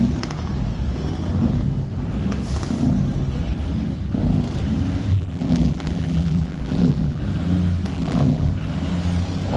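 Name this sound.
semi-truck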